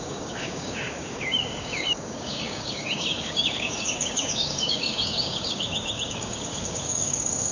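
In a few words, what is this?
forest ambience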